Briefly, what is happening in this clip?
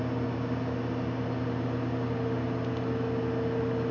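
Bucket truck's engine running steadily, heard through a window pane.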